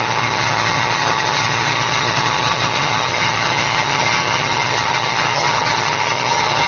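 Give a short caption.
Electric heat gun running steadily, its fan blowing with a low hum, a thin whine and a hiss, held over a fresh resin pour to pop bubbles.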